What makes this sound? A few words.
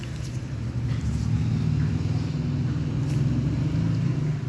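rumble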